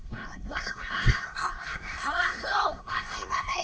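Young children's voices talking and calling out over one another in a kindergarten class, with a single low thump about a second in.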